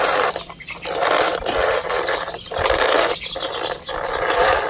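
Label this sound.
scraping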